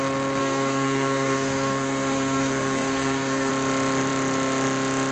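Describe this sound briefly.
Electric motor and pusher propeller of a HobbyKing Bix3 RC plane buzzing steadily in flight, picked up by the onboard camera.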